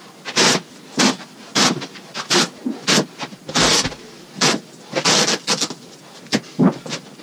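Masking tape being pulled and pressed down by hand along the deck-to-hull seam of a varnished cedar-strip kayak. It is a run of about a dozen short, faint scratchy strokes, roughly one to two a second.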